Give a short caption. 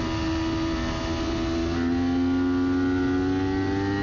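Kawasaki Ninja 400 parallel-twin engine running hard on a race track. Its pitch sags and climbs through corners and steps abruptly several times with gear changes.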